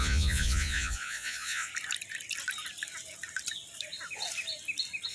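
Water dripping in small, scattered drops and clicks, with short high chirps in the background; a low rumble fades out in the first second.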